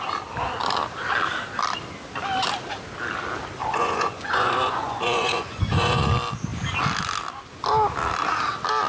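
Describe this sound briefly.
Wading birds in a mixed gathering calling: many short, harsh croaks and squawks overlapping almost without pause.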